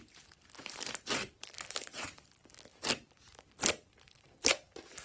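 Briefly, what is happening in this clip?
Hands squishing, folding and stretching a large mass of glossy slime, making irregular sticky clicks, pops and crackles.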